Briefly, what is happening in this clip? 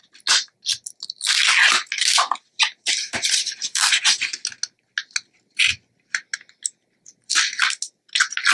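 Backing liners being picked at and peeled off strips of Sookwang double-sided tape.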